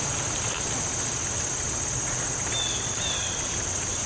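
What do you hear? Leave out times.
Steady high-pitched chorus of insects trilling without a break.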